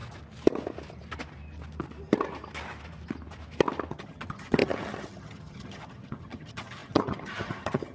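Tennis rally on a clay court: about six sharp racket strikes on the ball, a second or two apart, with players' footsteps on the clay between them.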